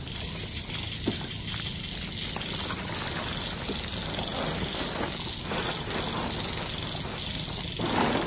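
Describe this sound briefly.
A steady night chorus of crickets and other insects, a constant high trill, with scattered clicks and rustles of a plastic tarp and camping gear being handled.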